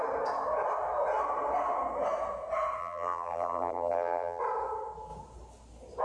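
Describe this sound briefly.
Dogs in shelter kennel runs barking over one another in a continuous din.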